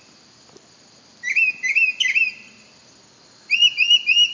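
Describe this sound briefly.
Northern mockingbird singing at night: a string of different phrases (chirps, quick whistled trills and harsh buzzy notes), each repeated several times before switching to a new one.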